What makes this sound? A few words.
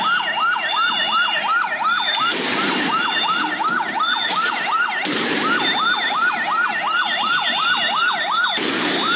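siren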